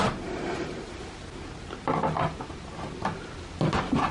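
Small metallic clicks and clinks of the retaining nuts on a model railway controller's knob spindles being loosened and handled. There is one sharp click shortly after the start, the loudest sound, then scattered light clinks from about one and a half seconds in.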